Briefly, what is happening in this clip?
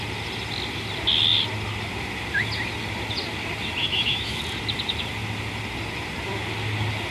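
Outdoor ambience at a watering hole: scattered short bird chirps and calls over a steady background hiss and faint low hum.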